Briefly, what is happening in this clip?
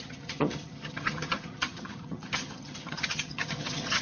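Breakfast being cooked on an electric stove: repeated knocks and clatter of dishes, a pan and utensils, stirring, and the hiss of a frying pan.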